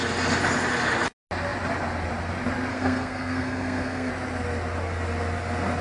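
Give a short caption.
Construction machinery at work: a diesel engine runs steadily with a low hum, with a few loud knocks and clanks of heavy material.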